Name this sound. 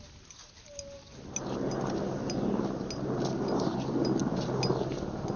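footsteps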